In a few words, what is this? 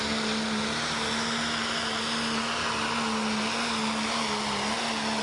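diesel truck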